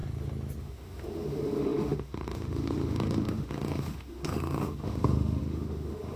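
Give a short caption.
A kitten purring steadily while it grooms itself, with irregular louder bursts of licking and paw-rubbing noise close by.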